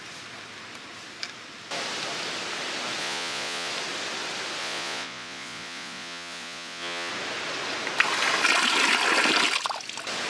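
Water pouring and splashing into a shallow cement pond. The rushing noise jumps up and down in level at a few abrupt cuts, and is loudest from about eight seconds in and again near the end.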